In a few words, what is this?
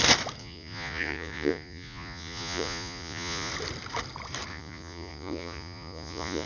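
wind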